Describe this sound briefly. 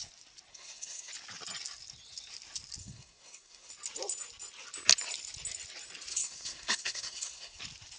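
A Shiba Inu and another dog play-fighting on gravel: scuffling and dog play noises in irregular bursts.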